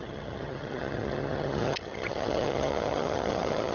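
Surf washing over a rocky shore, with wind buffeting the microphone; a single sharp click about two seconds in.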